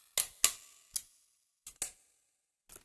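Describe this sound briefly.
Pre-cut 3D puzzle pieces being pressed and snapped out of a printed card sheet.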